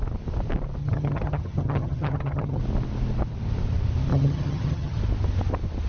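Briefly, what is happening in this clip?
Mastercraft ProStar 190 ski boat's inboard engine running under way, with wind buffeting the microphone and water rushing in the wake.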